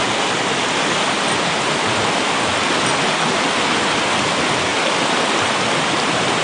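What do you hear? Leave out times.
Fast-flowing river rushing over rocks in a shallow white-water riffle, a steady, loud wash of water.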